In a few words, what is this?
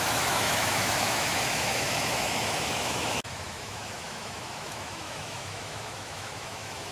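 rushing water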